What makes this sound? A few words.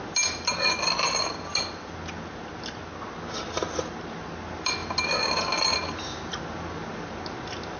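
dishes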